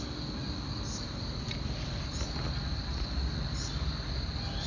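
Insects trilling steadily at a high pitch, with a low rumble underneath.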